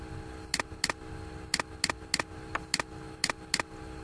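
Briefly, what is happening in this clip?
Computer mouse button clicking.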